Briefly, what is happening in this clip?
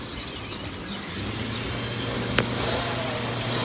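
Outdoor field ambience: a low rumble on the microphone with faint, scattered bird chirps.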